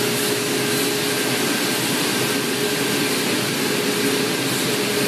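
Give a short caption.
Savio automatic cone winding machines running in a yarn mill: a loud, steady, even machine hiss with a constant hum tone underneath.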